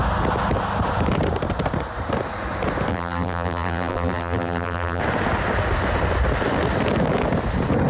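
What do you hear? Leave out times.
Heavy wind buffeting on the microphone and road noise from a car at speed, crackling with sudden knocks.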